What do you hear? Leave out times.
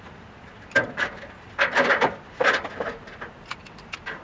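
Hand stud crimper punching and locking galvanized steel studs into their tracks: sharp metallic clicks and clacks in bursts of quick strokes.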